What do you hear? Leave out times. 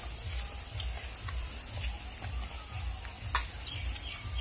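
Birds chirping now and then over a faint outdoor background, with a few sharp clicks.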